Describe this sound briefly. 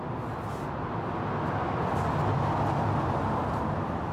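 A road vehicle passing by.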